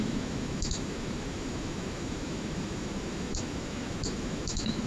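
A handful of faint computer mouse clicks over a low steady hiss: a pair about a second in, then several more near the end.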